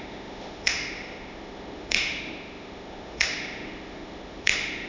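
Four sharp finger snaps, evenly spaced about a second and a quarter apart, keeping time with near silence between them.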